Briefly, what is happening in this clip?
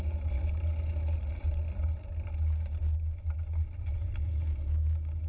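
Low rumble of wind and tyres on a handlebar-mounted action camera while riding a bicycle.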